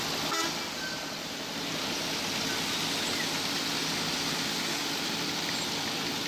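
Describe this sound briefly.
JCB backhoe loader's diesel engine running steadily as it works its backhoe arm.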